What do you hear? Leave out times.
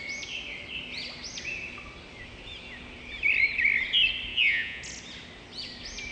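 Wild birds calling, many short chirps and rapid trilled runs of notes that come in several loud clusters. A faint steady low hum runs underneath.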